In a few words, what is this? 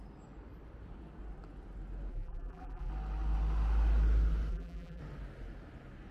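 taxi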